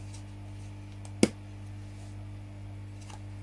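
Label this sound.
clicks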